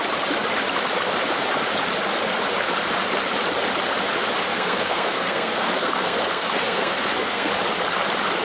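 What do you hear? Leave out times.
Mountain stream pouring over a small rocky cascade, a steady, even rush of water.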